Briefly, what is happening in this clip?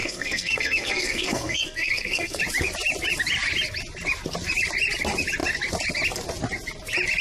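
Baby chicks peeping: many short, high chirps overlapping without a break.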